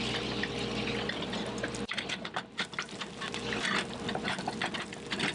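Tofu scramble filling sizzling in a frying pan: a steady crackling hiss with scattered small pops.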